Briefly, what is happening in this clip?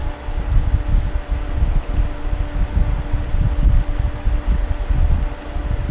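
Computer mouse clicking in scattered groups of quick clicks, the clicks that place the points of a line on screen, over a low rumble and a faint steady hum.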